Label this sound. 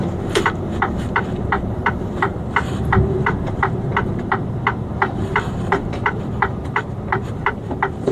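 turn signal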